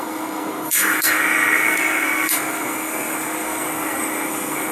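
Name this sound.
clicks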